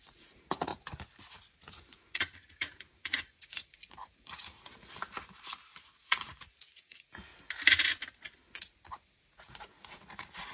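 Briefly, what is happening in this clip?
Clear plastic sleeves and zip pockets of a cash binder rustling and crinkling as they are handled, with scattered clicks, a few sharp knocks and coins clinking as money is put away.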